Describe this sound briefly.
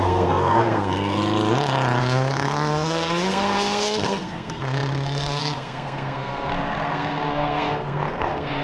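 Fiat Coupé Turbo racing through a slalom course, its engine revving up and dropping back again and again as it accelerates and brakes between corners.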